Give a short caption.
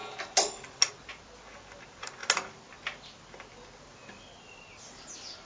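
Steel roller chain rattling and clinking as it is handled and fed over the drive sprockets of a Suffolk Super Punch lawnmower. The clicks come in two long runs of quick metallic clatter.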